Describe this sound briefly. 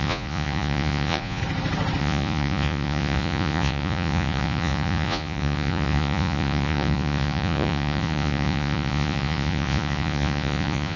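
Log band sawmill's belt-driven machinery running steadily.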